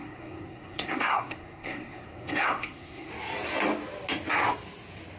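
A metal spatula stirring and scraping scrambled egg bhurji in a kadhai, giving irregular scrapes and clacks against the pan's sides. The strokes are uneven, about eight of them, and thin out near the end.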